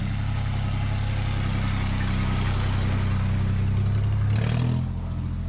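Farm tractor's diesel engine running as it passes close by, with a combine harvester's engine ahead: a loud, steady engine hum that drops a little in pitch about four and a half seconds in, with a brief hiss at that moment.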